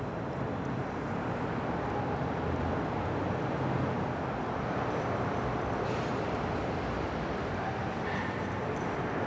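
Steady rumble of city traffic, with no single distinct event standing out.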